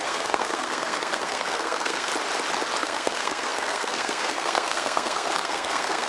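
A group of people applauding: dense, steady clapping of many hands.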